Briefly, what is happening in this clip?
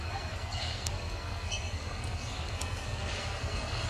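XR-class diesel locomotive approaching slowly at the head of a steel freight train: a steady, deep engine rumble that grows gradually louder as it draws near.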